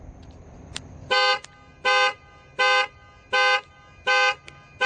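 Stock 2015 Ford Explorer horn sounding six short, evenly spaced blasts, about one every three-quarters of a second, starting a little over a second in; pretty loud.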